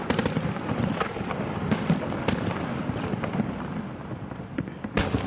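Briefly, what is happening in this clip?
Aerial fireworks shells bursting in a rapid barrage: many sharp bangs over a continuous din.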